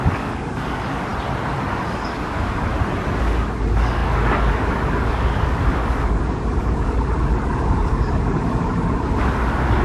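Commuter train pulling out of the station: a steady low rumble of the train's engine and wheels. The rumble grows a little stronger about three seconds in.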